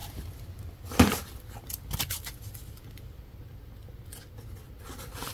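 Handling of a nylon pouch and a hook-and-loop patch: one sharp tap about a second in, then a few faint clicks and rustles.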